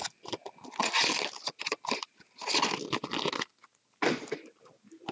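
Foil-wrapped trading card packs crinkling and rustling as they are handled and pulled from a cardboard hobby box, in several short irregular bursts with a brief pause partway through.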